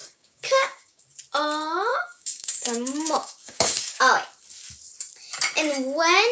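A child's voice making drawn-out sounds that rise and fall in pitch, without clear words, with a few sharp clatters of craft things being handled on a table.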